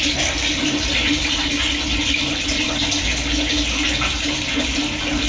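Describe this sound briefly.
Rinse water draining out of an Avon washing machine, a steady running-water sound with a faint steady hum underneath.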